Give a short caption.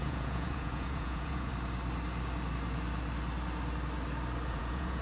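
A motor running steadily with a low rumble.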